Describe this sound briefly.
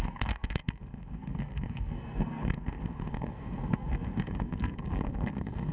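Garden-scale model train rolling along the track, heard from a wagon: a steady rumble with many sharp clicks of the wheels over rail joints.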